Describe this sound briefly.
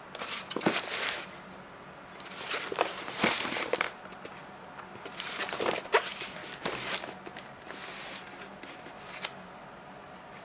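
Cardboard shipping box being handled and moved about on a wooden table.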